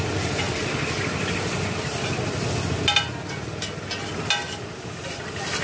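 Chow mein noodles being stir-fried on a large flat iron griddle: a steady sizzle over a low rumble that eases about halfway through. Metal utensils clink against the griddle four times in the second half.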